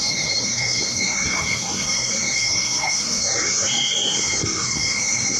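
Small multirotor surveillance drone's propellers whining at a steady high pitch, with faint voices underneath and one sharp click a little before the end.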